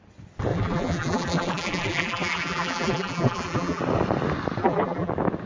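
Loud, uneven wind noise buffeting a phone's microphone, starting abruptly about half a second in and cutting off suddenly.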